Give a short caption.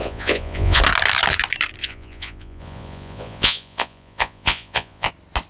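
Something brittle cracking and breaking as a car tyre crushes it.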